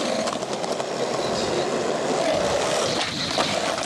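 Skateboard wheels rolling on a concrete skatepark surface: a steady rough rumble.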